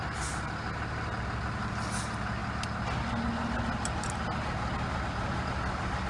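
A steady low hum, with a few faint clicks as a small screwdriver pries the plastic pigtail connector off a 4WD front axle actuator.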